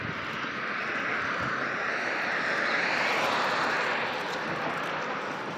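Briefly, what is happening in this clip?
A passing vehicle.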